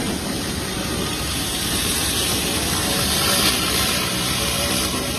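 Hand-held pulsed fiber laser cleaner stripping paint off a metal bar: a steady, dense hiss as the coating is blasted off, growing slightly louder as it goes.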